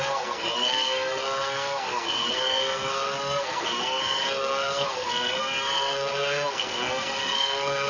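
Stihl 070 two-stroke chainsaw at full throttle ripping lengthwise through a red meranti log. Its pitch dips briefly and comes back up about every second and a half, six or seven times, as the chain loads up in the cut.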